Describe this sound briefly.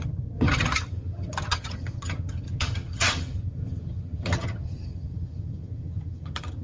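Irregular clicks and knocks of plastic and metal toy trucks being handled by hand on a tabletop, over a steady low hum.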